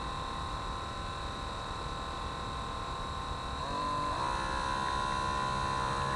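Brushed electric motor of a radio-controlled model boat whining steadily, heard close up from the boat's own deck. About four seconds in, the whine slides to new pitches as the throttle is changed.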